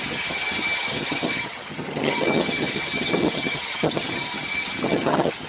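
Shimano Ultegra 5000-size spinning reel being cranked to wind in line: a steady mechanical whir with a thin high whine. It stops for about half a second about a third of the way in, resumes, and stops shortly before the end.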